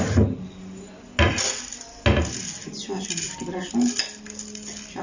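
Ceramic bowl and spoon knocking and scraping against a porcelain platter as a raw rice, onion and herb stuffing is tipped out onto it: three sharp clinks a second or so apart, then softer rustling and scraping of the grains.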